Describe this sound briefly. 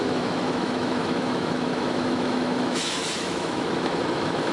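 Onboard sound of a 1998 Nova Bus RTS transit bus under way: its Detroit Diesel Series 50 four-cylinder diesel and Allison transmission running steadily under the air-conditioning noise.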